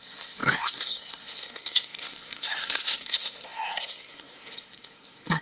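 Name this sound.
monkey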